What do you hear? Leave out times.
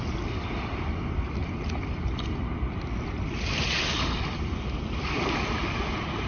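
Small waves lapping and washing up on a sandy shore.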